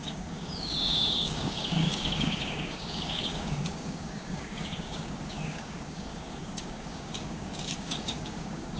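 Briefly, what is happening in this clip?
Small songbirds calling and singing in short phrases, several bursts scattered through, with a few sharp clicks and a steady low hum underneath.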